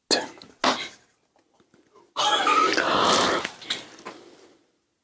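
A man coughing and sputtering as he brushes his teeth with hot sauce: two short, sharp coughs about half a second apart, then about two seconds of breathy, muffled stifled laughter and gasping.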